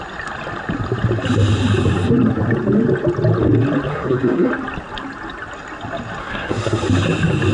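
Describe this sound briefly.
Scuba diver breathing through a regulator underwater.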